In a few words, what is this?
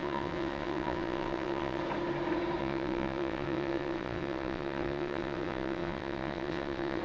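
lathe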